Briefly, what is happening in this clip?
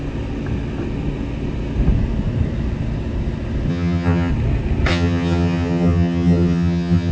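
Wind buffeting the microphone over an engine running steadily.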